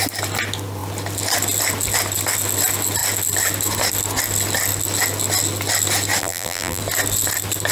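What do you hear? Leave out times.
Hand-twisted pepper mill grinding peppercorns: a fast, continuous run of crunching clicks.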